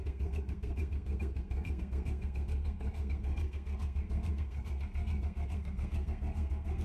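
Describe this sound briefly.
1968 Dodge Charger's V8 running steadily through its freshly repaired exhaust.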